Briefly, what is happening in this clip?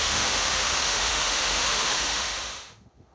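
Waterfall pouring into a pool.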